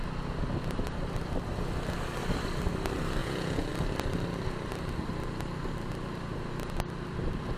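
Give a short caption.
Motorcycle engine running steadily while riding, with road and wind noise and surrounding traffic.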